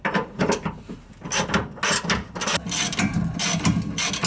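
Hand ratchet clicking as it works loose the 18 mm bolt of a rear panhard bar, in several runs of quick clicks.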